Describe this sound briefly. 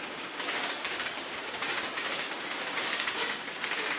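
Grand Trunk Western freight train's boxcars and autoracks rolling past at speed: a steady rumble and rattle with a rapid run of wheel clicks over the rails.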